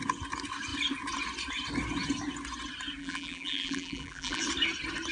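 Budgerigars in a nest box making a continuous scratchy chittering, with small irregular ticks through it.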